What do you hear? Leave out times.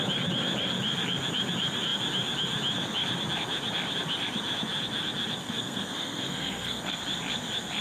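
Frogs and insects calling together in a night chorus.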